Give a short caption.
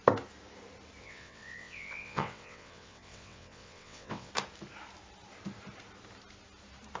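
Scattered sharp taps and knocks as a kitten plays with a feather wand toy on a carpeted cat tree.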